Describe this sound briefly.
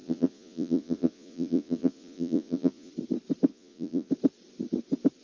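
Recorded heart sounds from a stethoscope.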